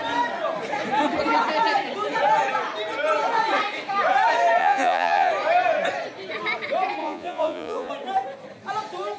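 Two performers' raised, high-pitched voices talking over each other in a loud quarrel.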